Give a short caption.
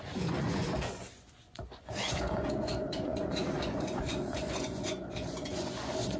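A turntable spinning a freshly poured paint canvas, its bearings running with a steady rumble and faint hum.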